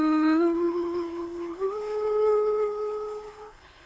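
A woman humming the closing notes unaccompanied: three long held notes, each a little higher than the last, the last one stopping shortly before the end.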